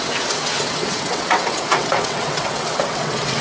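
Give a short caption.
Steaks sizzling on foil over a barbecue grill's flames, a steady hiss with a few faint clicks.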